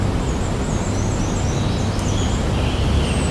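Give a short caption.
Outdoor ambience.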